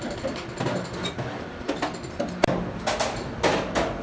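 Irregular metal clunks and scrapes of hand tools being worked against an inline diesel injection pump's housing, with several knocks close together in the second half.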